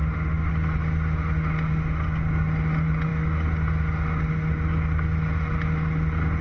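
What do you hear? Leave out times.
Motorboat engine running at a steady speed while the boat is under way, an even hum that holds one pitch with no revving.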